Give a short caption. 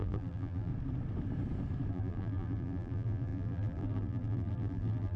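Steady driving noise of a car under way: engine and tyre noise with a constant low hum.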